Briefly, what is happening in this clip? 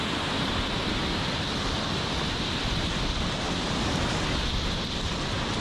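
Whitewater rapid rushing loudly and continuously, an even wash of water noise.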